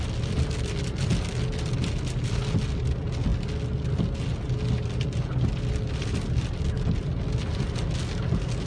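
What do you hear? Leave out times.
Heavy rain falling on a car's roof and windshield, heard from inside the cabin as a dense, steady crackle over a low rumble from the moving car.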